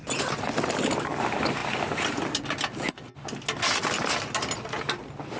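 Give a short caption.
Stiff sailcloth rustling and crackling as a sail is handled and pulled along the boom.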